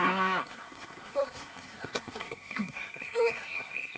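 A cow lowing once, briefly, right at the start, followed by quieter rural background with a thin steady high-pitched tone from about halfway through.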